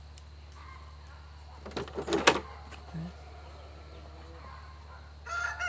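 A rooster crows near the end, one long call that starts level and bends down in pitch and runs on past the end. About two seconds in there is a short cluster of clicks and a sharp knock.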